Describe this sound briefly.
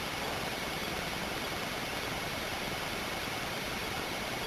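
Steady hiss from a tiny pocket video recorder's own microphone, with a faint steady high whine and no bird calls heard.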